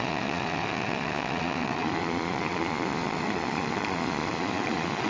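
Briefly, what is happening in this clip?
Steady rushing of river water.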